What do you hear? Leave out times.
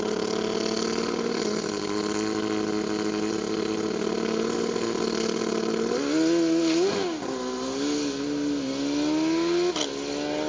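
Drag-racing motorcycle engine revving hard.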